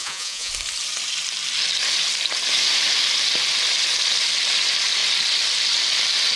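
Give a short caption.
Coated clams frying in a shallow pan of hot oil.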